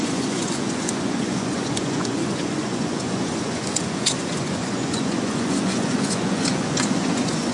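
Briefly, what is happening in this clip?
A dog grazing on dog's mercury: scattered small clicks and rustles as leaves are bitten off and chewed, over a faint steady background noise.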